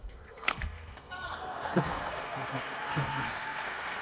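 A badminton racket strikes the shuttlecock with a single sharp crack about two-thirds of a second in, among low thuds. Crowd noise and short shouting voices then build.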